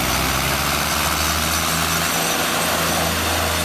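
Two diesel tractors, a Mahindra Arjun 605 and a Swaraj 855, running hard under full load as they pull against each other in a tug-of-war. Their engines make a steady, loud low drone.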